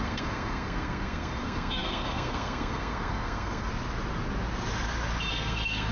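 City street traffic: cars passing with a steady low rumble. Two short high tones sound over it, about two seconds in and again about five seconds in.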